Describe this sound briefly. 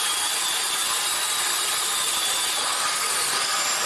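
Electric power tool running steadily against wood, a continuous abrasive hiss whose motor pitch drifts slightly as the load changes, with a few brief knocks.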